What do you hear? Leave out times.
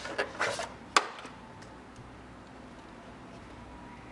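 Cardboard box and plastic-wrapped accessories being handled.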